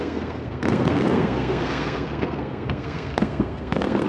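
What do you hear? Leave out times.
Fireworks display.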